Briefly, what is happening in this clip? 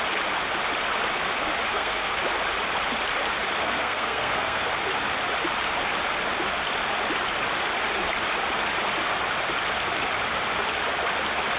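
Shallow stream flowing over stones, a steady even rush of water.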